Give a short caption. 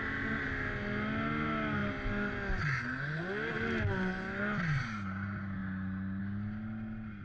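Turbocharged Yamaha SR Viper M-TX snowmobile's three-cylinder four-stroke engine revving up and down repeatedly under heavy throttle while the sled ploughs through deep powder snow.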